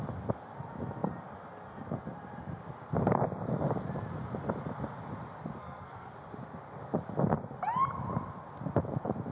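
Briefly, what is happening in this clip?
Body-worn camera's microphone picking up irregular knocks and rustles of clothing and movement as the wearer turns and walks, over wind noise on the microphone.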